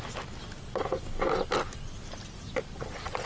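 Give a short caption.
A knife cuts through the skin of a plucked raw poultry carcass and hands pull the body open and handle the wet innards, making a long run of irregular wet clicks and crackles.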